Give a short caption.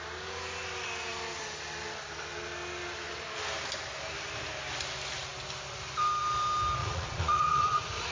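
An ASV RT120F forestry track loader carrying a Diamond Mowers disc mulcher runs steadily.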